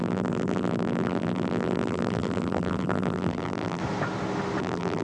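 An old cargo boat's engine running steadily, a constant drone with a fast, even pulse.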